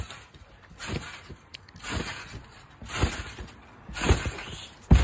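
A person bouncing on a trampoline: the mat thuds with each landing about once a second, with the heaviest landing near the end.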